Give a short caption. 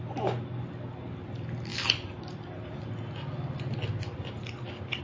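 A person chewing a big mouthful of rice and dal, with wet, squishy mouth clicks and smacks, while fingers mix dal and rice on the plate.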